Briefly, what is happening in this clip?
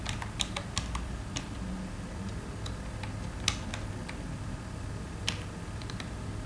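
Computer keyboard being typed on: scattered, irregular keystroke clicks over a steady low hum.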